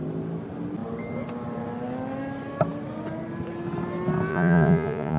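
Sport motorcycle engine running, its pitch climbing slowly and steadily as the revs rise. There is one sharp click about two and a half seconds in.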